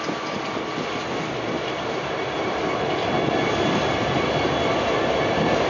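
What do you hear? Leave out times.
Freight train cars rolling past on the yard tracks, wheels clattering.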